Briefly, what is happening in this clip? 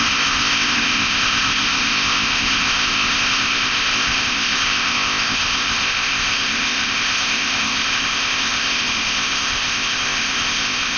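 Cessna 172's piston engine and propeller droning steadily in cruise, with rushing airflow noise, even and unchanging throughout.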